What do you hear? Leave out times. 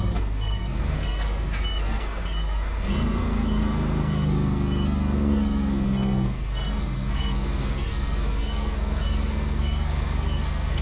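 Kenworth road-train prime mover's diesel engine pulling, heard from inside the cab.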